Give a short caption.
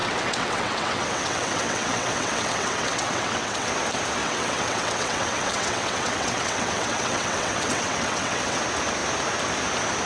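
Heavy rain falling steadily, with scattered sharp drop ticks over an even hiss.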